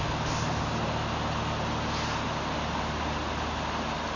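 A steady low motor-like hum over a constant noisy hiss, unchanging throughout.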